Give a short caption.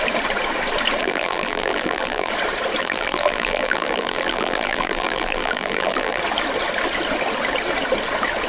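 Running water, trickling steadily without a break: a sound used to make the listener need to pee.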